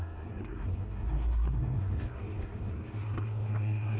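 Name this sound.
traffic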